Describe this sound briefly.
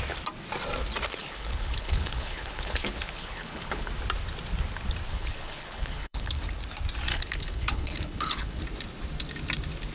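Hot oil sizzling in a large wok as a shrimp fritter deep-fries, with many small pops and the clink of metal utensils against the pan and strainer. Wind rumbles on the microphone underneath.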